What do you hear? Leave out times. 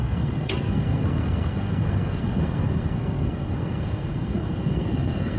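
Riding noise from a motorcycle on the move.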